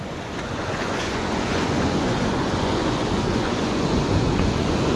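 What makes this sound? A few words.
ocean surf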